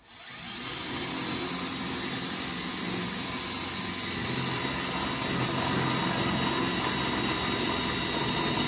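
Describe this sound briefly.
Hand-held electric drill boring a bolt hole through aluminum, its motor running under load with the pitch stepping up and down.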